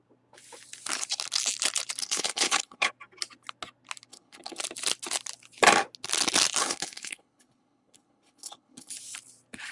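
Foil wrapper of a Panini Select hockey card pack crinkling and being torn open in a run of noisy bursts, loudest about six seconds in, followed by softer rustling as the cards come out.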